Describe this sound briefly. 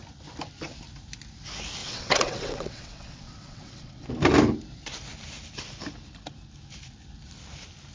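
Toy trucks being moved about on sand.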